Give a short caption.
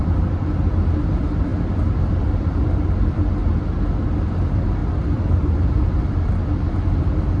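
Car driving at highway speed through a road tunnel: steady low tyre and engine rumble heard from inside the cabin.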